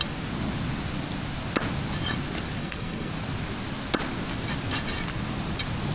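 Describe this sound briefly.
A heavy cleaver chopping through eagle ray flesh onto a wooden log chopping block.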